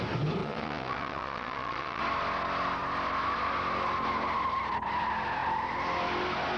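Plymouth GTX V8 muscle car doing a burnout: the engine is held at high revs while the rear tires spin. A long, steady tire squeal sets in about half a second in and holds near one pitch, then eases near the end.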